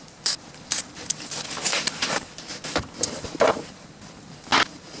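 Gloved hands laying strips of double-sided tape along the edges of a MacBook display glass panel: scattered light clicks and rustles of the tape and its backing, with a few sharper ticks, the loudest near the end.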